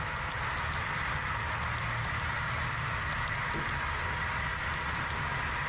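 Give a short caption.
HO-scale diesel locomotives' LokSound decoders playing diesel engine sound through their small onboard speakers, a steady rumble with a constant whine on top, and scattered faint clicks.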